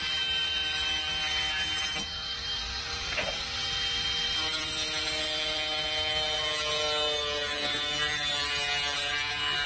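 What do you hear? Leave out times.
Battery-powered angle grinder running, its cutting disc slicing through a white vinyl siding corner post.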